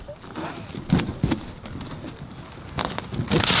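Children shifting about on a small trampoline among rubber balloons: scattered light knocks and rustling, with a short louder noisy burst near the end.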